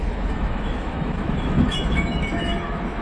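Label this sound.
wind chimes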